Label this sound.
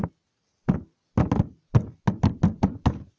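knocking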